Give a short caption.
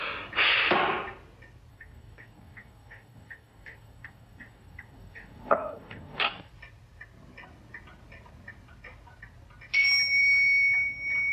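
A clock ticking steadily.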